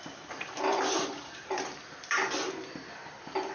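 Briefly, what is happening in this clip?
Steel ladle stirring coconut paste into simmering chicken gravy in a metal kadai, scraping and clinking against the pan a few times.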